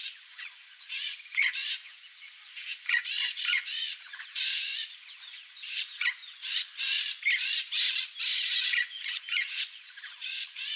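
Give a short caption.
A flock of peach-fronted parakeets giving many short, scratchy calls.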